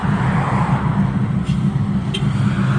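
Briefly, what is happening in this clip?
Car driving along a road.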